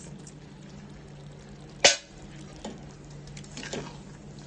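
Granulated sugar poured from a bowl into a kadhai onto thick walnut halwa, a soft pouring hiss. About two seconds in comes one sharp knock, followed by a couple of lighter taps.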